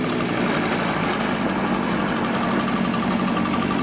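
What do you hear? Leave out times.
Small petrol leaf-blower engine running steadily.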